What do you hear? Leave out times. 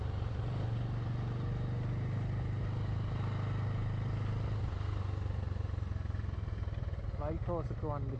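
Motorcycle engine running steadily while riding along a rough dirt track, its note dipping and picking up again a few times, under a steady hiss of wind and road noise.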